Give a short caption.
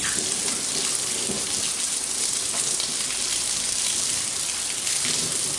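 Heavy thunderstorm rain falling steadily: an even hiss with scattered ticks of drops.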